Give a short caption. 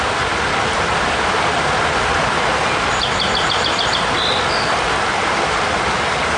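Boise River running fast over a shallow riffle in high spring flow: a steady rush of water.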